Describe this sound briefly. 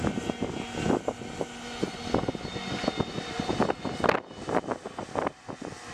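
A crane truck's engine running under load, with steady hydraulic tones rising and falling as the boom works, and repeated sharp clanks of steel scrap rails being picked up and set down by the grapple.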